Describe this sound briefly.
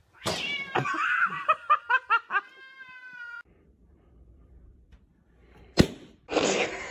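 Domestic cat meowing: a string of short meows ending in one longer, drawn-out call. After a pause there is a click.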